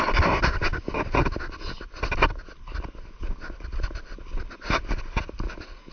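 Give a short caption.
Wind buffeting the microphone of a walking action camera, giving an uneven rumble with irregular crackles and soft knocks.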